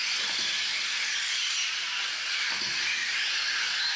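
Radio-controlled 4WD short course trucks racing on a dirt track: a steady high hiss of their motors, drivetrains and tyres, with faint whines rising and falling as they speed up and slow.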